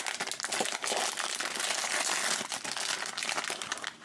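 Foil blind-bag packet crinkling and crackling in the hands as it is pulled open, with a dense run of quick crackles throughout.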